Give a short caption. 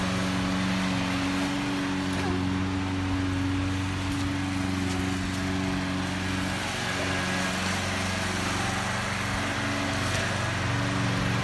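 Walk-behind gas lawn mower engine running steadily as the mower is pushed across grass.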